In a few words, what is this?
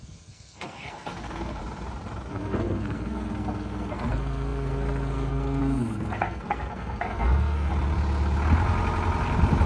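forklift engine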